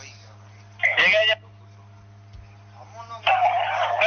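Steady low electrical hum in a pause of a relayed police-radio recording, broken about a second in by one short, loud, high-pitched cry, with voices resuming near the end.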